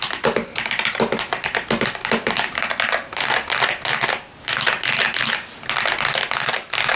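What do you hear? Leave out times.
Fast typing on a custom mechanical keyboard with lubed Akko Radiant Red linear switches in an aluminium-plated Tester68 case, dampened with foam, fabric, cotton and tape mods: a dense stream of keystroke clacks with a few brief pauses.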